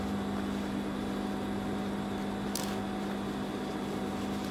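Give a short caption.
Steady hum from a Gemsy industrial sewing machine's running motor as denim is handled and shifted under the presser foot.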